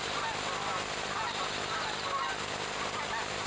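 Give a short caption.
A flock of Canada geese honking as they fly over, many short overlapping calls throughout.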